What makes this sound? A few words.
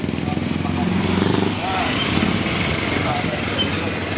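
motorcycle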